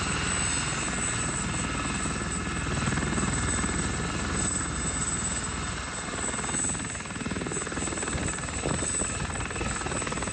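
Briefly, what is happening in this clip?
Aérospatiale SA342J Gazelle helicopter ground-running with its main rotor turning: the Turbomeca Astazou XIVH turboshaft gives a steady high-pitched turbine whine over the rotor noise, which swells and dips. The engine is running after a compressor wash, ahead of a hover test.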